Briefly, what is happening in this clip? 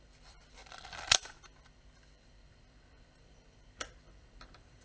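Plastic housing of a Xiaomi Weiyuan handheld bladeless fan being pried open.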